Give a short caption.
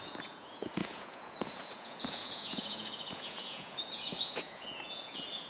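Several songbirds singing at once in a busy, overlapping chorus of fast high chirps and trills over a steady outdoor hiss.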